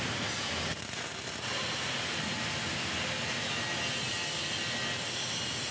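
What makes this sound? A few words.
metalworking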